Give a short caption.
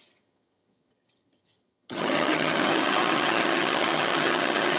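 Bissell upright vacuum cleaner motors, the first being the MicroLock, running with a steady high whine.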